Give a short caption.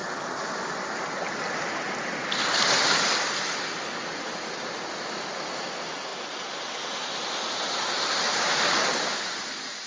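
Sea surf at the water's edge.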